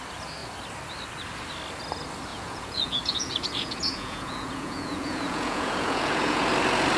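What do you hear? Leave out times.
Small birds chirping in short bursts, over the drone of a motorcycle engine that rises slowly in pitch as it pulls away.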